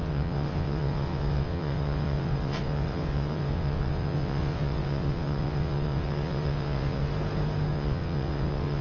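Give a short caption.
Steady electrical hum and hiss with a few fixed tones, the loudest sound throughout, with occasional faint clicks and soft scratching of a calligraphy brush on paper.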